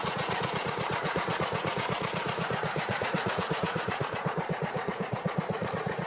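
Single-cylinder engine of a Gravely walk-behind tractor running steadily, an even rapid beat of about ten pulses a second.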